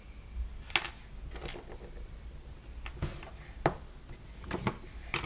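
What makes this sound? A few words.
wooden parts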